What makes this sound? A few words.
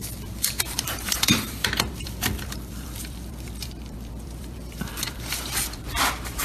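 wrench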